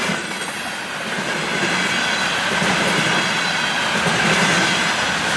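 Container flat wagons of a freight train rolling past at speed: a loud, steady noise of steel wheels running on the rails.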